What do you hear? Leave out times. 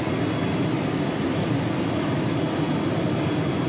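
ATR 72-600 turboprop engine running steadily close by: a constant loud rush with a steady high-pitched whine over it.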